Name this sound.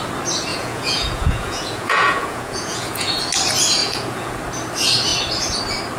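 dishes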